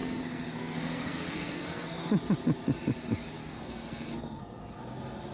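Kyosho Blizzard SR electric RC snowcat driving over snow: a steady motor and gear whine with track noise. Two seconds in there is a quick run of about seven short, sharp pitched sounds, and the whine eases off near the end as the machine slows.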